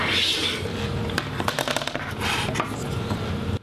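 Plastic laptop display assembly being handled and lifted free of the palm rest: scraping and rustling, with a quick run of light clicks about halfway through.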